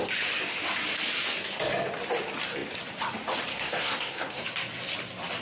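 Light kitchen clatter: scattered small clicks and knocks from hands handling food and plastic food boxes.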